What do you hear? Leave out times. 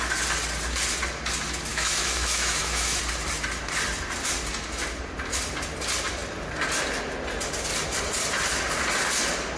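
Wire supermarket shopping cart being pushed over stone floor tiles: its casters rolling with a steady low rumble and the wire basket rattling.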